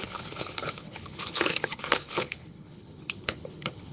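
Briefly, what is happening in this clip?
Cardboard box parts and a clear plastic bag rustling and crinkling as they are handled, with irregular sharp taps and knocks as items are lifted out and set down on a table. A steady high hiss runs underneath.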